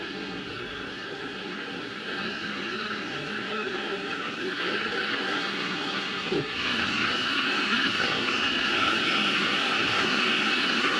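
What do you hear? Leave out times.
Navien CH-240 gas combi boiler starting up with its newly installed recirculation pump: a steady rushing hum that grows louder in steps.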